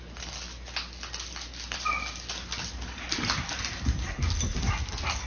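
Crinkling and rustling of a foil Pokémon booster pack being handled and torn open, in irregular crackles that grow louder through the second half. A brief high whine sounds once about one and a half seconds in.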